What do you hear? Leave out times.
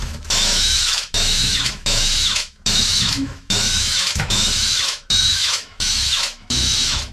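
Cordless drill/driver running in a quick series of short bursts, about a dozen, each with a whine that rises as the motor spins up, as a row of wood screws is driven through the wooden cabin side into the sill.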